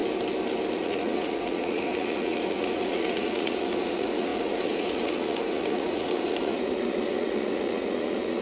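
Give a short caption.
HO-gauge model train running on the layout: a steady hum with several held tones and a light hiss above them.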